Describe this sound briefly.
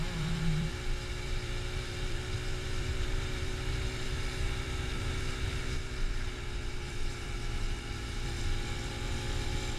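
Motorcycle engine running steadily at cruising speed, mixed with heavy wind rush over the onboard microphone.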